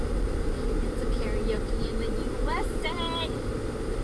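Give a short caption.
Steady low rumble of a moving van's cabin, with short scattered bits of passengers' voices and laughter over it.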